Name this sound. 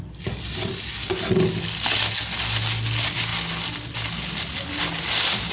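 plastic wrap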